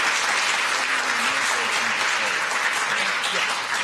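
Audience applauding in a lecture hall, dying down near the end.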